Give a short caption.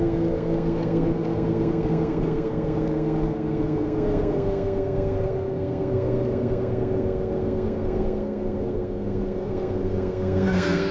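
Ski-Doo Renegade Enduro's 900 ACE Turbo three-cylinder four-stroke engine running steadily as the snowmobile cruises along the trail.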